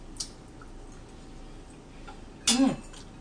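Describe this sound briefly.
Metal forks clinking and scraping on dinner plates, with light scattered clicks.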